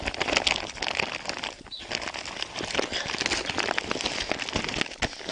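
Plastic sack packed with crop residue being handled and tied shut: an irregular crackly rustling and crinkling of the sack material.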